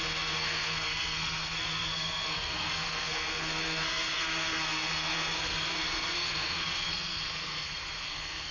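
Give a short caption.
Tri-Four multirotor's electric motors and propellers whirring in flight.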